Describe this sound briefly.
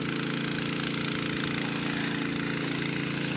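An engine runs steadily under the hiss of a fire hose jet spraying onto smouldering garbage.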